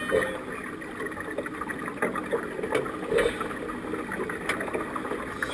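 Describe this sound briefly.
Water rushing and splashing along the hull of a sailing keelboat under way.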